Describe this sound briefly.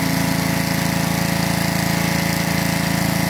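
Petrol-engine pressure washer running steadily, with the hiss of high-pressure water jets from a rotary surface cleaner being pushed across concrete.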